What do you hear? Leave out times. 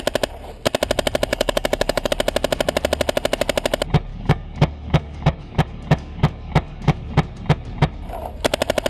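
Paintball marker firing: a few single shots.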